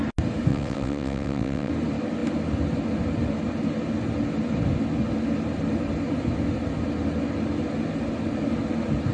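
Steady low background noise, machine-like room tone with a faint hum, with a momentary dropout a little under half a second in where the recording cuts.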